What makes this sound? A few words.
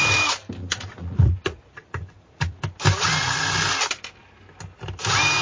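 drill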